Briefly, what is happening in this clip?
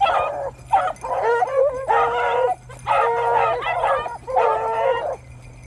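A pack of beagles baying on a rabbit's scent trail, several hound voices overlapping in repeated bursts, among them one male's raspy, hoarse mouth.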